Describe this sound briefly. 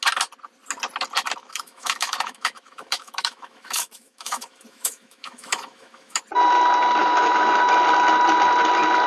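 Parts of a 3D-printed plastic RC tank's running gear are handled and taken apart, giving scattered clicks and knocks.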